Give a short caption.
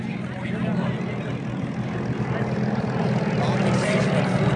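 Douglas DC-3's twin radial piston engines droning as it flies low past.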